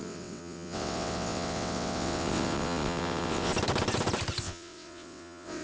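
Rapid automatic gunfire, a sustained machine-gun burst of about three and a half seconds, starting about half a second in. Before and after the burst there are steady, slightly wavering droning tones.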